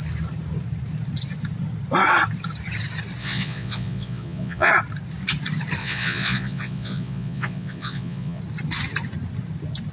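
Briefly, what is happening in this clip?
Steady high-pitched insect chorus.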